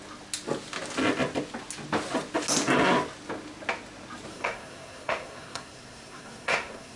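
Clear plastic fridge door shelf being handled and pushed into position against the door liner: scattered light plastic clicks and knocks with rubbing, loudest in a short scraping cluster about three seconds in.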